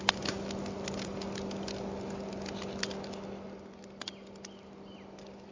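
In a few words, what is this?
forge fire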